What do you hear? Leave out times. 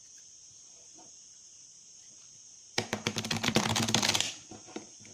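A deck of laminated tarot cards being shuffled.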